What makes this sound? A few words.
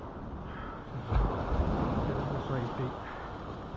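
waves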